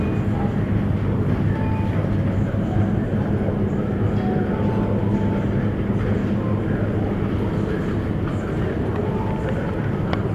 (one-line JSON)
{"title": "Centrum Handlowe Turzyn, Szczecin, Poland", "date": "2010-09-29 12:38:00", "description": "Ambiance inside supermarket.", "latitude": "53.43", "longitude": "14.53", "altitude": "17", "timezone": "Europe/Warsaw"}